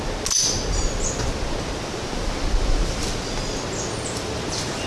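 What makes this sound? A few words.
pistol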